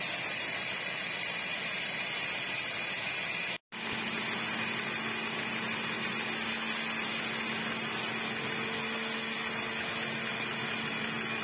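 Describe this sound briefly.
Sandvik tunnelling drill jumbo running, its hydraulic rock drill boring holes for SN rockbolts: a loud, dense, even machine noise.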